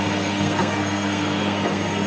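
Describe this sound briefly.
Canister vacuum cleaner running steadily: a constant motor drone with several held pitches over an airy hiss. A few light knocks now and then.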